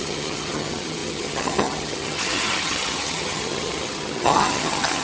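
Ground turkey sizzling in an oiled frying pan with onions and mushrooms: a steady frying hiss that grows louder a couple of seconds in, with a single short knock just before.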